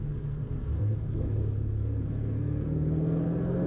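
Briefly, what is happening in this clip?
Ford 347 stroker small-block V8 with Holley EFI, heard from inside the car's cabin, accelerating through the gears. The engine note climbs and drops back at each shift, several times over, with a steadier cruising stretch between the two runs.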